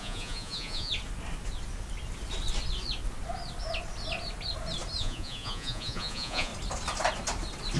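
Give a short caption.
Baby chickens peeping: many short, high, falling peeps in quick succession.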